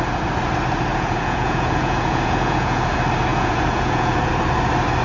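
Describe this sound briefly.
Truck engine idling steadily, a constant low hum with steady engine noise and no change in speed.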